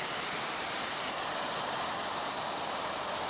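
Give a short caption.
Waterfall: a steady rush of water falling down a cliff face.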